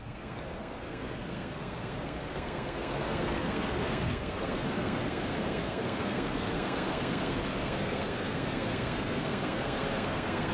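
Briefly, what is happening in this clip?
Storm wind and heavy surf from approaching Hurricane Dorian: a steady roar of breaking waves and gusting wind, with wind buffeting the microphone.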